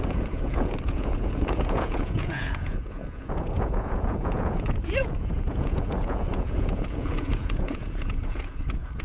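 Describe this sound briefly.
Mountain bike riding over rough rock and dirt singletrack, heard from a chest-mounted camera. Wind buffets the microphone over the rattle and clatter of the bike and tyres on rock.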